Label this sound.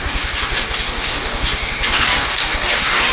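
hum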